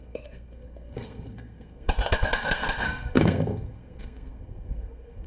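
Metal tools and pot parts being handled on a workbench. A few small clinks, then about a second of dense metallic rattling and clattering with a ringing tone, ending in a short scrape.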